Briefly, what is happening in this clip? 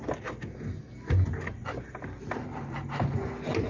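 Rubbing, clicks and knocks of a hand working the round dust cover off the back of a car headlight.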